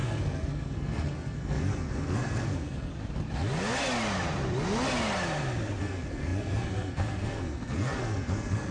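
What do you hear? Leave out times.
Supercharged inline-four engine of a Kawasaki Ninja H2 running at low speed, with repeated throttle blips, each rev rising and falling back.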